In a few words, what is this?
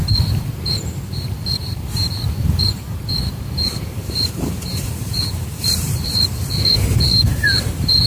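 cricket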